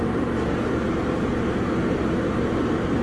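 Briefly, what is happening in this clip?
Steady low hum and rumble inside an Amtrak passenger car, from the train and its air conditioning running.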